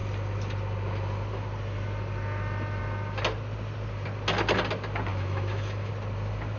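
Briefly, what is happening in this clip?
JCB 3DX backhoe loader's diesel engine running with a steady low drone while it works.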